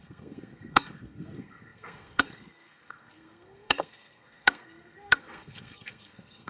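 A long knife chopping a raw leg of mutton against a wooden block: six sharp chops at uneven intervals, the blade cutting through the meat into the wood.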